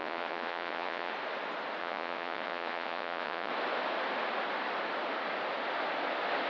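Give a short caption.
Pacific Ocean surf washing steadily against the shore, a continuous hiss of breaking water that swells and eases only slightly.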